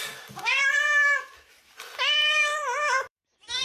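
Domestic cats meowing: two drawn-out meows of about a second each, the second one wavering up and down in pitch, then after a brief break another meow begins near the end.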